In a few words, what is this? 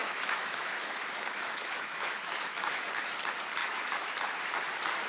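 applause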